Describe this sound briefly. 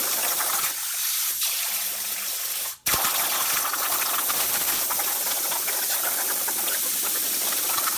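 Plasma torch of a CNC plasma table cutting quarter-inch steel plate at 45 amps.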